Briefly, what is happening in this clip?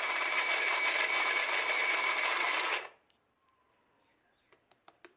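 Electric mixer grinder running steadily at full speed, dry-grinding nuts and seeds into a powder, with a steady high motor tone.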